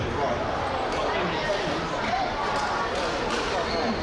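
Badminton hall ambience: a steady murmur of indistinct voices with several sharp knocks from play on the courts.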